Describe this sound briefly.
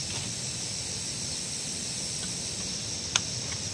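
A steady, high, pulsing chorus of insects chirring in the background, with scattered short clicks and knocks from movement nearby.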